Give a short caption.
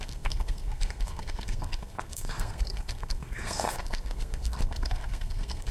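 A person eating close to the microphone.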